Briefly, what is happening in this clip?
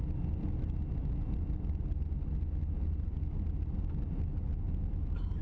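Steady low rumble and engine hum heard inside the cabin of an Airbus A320-200 taxiing on the ground.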